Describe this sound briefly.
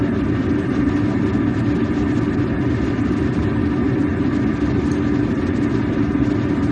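A steady mechanical hum and rush from the stove as a wok of soup heats on a gas burner.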